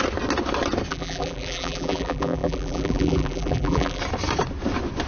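Thin OBD2 cable being pushed through a channel behind a plastic dashboard: irregular scraping and rustling with many small clicks as the wire rubs and knocks against the plastic trim.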